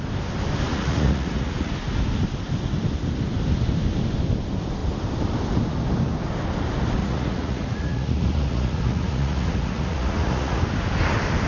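Ocean surf breaking and washing up the beach, the hiss of a breaking wave swelling about half a second in and again near the end, under a steady rumble of wind buffeting the microphone.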